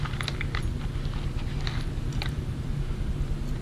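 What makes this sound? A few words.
dog collar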